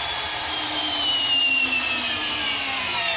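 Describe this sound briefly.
Milwaukee M18 2804 hammer drill in low gear, running against a dyno brake. Its motor whine falls steadily in pitch as the brake drags the speed down toward a stall.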